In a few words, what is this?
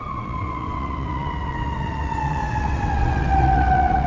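siren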